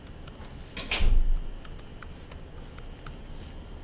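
Typing on a computer keyboard: a run of quick key clicks as an email address is entered. One brief, louder thump comes about a second in.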